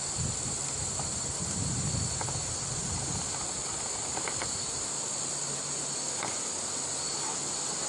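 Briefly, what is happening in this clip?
Crickets chirring in a steady, high, continuous chorus.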